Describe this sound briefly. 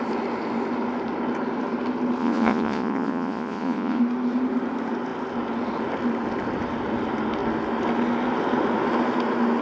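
Segway Ninebot Max G2 electric scooter riding along a paved path: steady rolling noise from the tyres, with a low hum that wavers a little in pitch as the speed changes, and some wind on the microphone.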